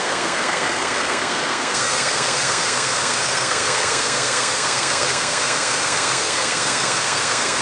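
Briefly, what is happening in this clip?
Mountain stream rushing over rocks and small waterfalls, a steady rush of water whose tone and loudness change abruptly several times from shot to shot.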